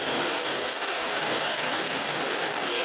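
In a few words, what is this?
vacuum cleaner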